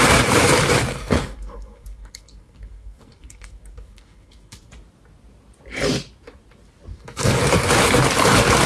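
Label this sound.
wrapping paper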